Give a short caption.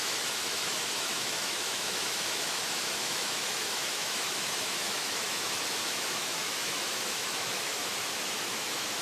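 Small waterfall spilling over rock ledges into a pool.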